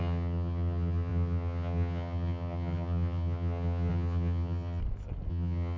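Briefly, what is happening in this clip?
BMW R1200GS boxer-twin motorcycle engine running at a steady road speed on a gravel track, with wind noise on the microphone.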